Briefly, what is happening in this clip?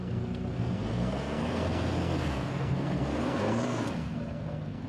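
Off-road Jeep Wrangler's engine revving hard in repeated bursts, each rising in pitch, as it pushes through deep mud under load.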